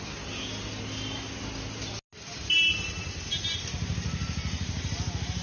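Bus engine running with street traffic noise, heard from inside a moving city bus. The sound cuts out for a moment just before the middle, then two short high beeps like a vehicle horn, followed by a pulsing engine rumble that grows louder near the end.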